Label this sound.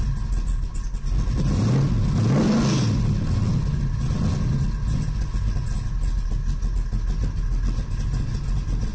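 car engine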